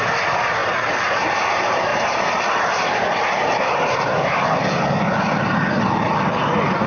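Grumman F9F Panther's jet engine at takeoff power as the jet lifts off and climbs away: a steady rushing noise that grows slightly louder toward the end.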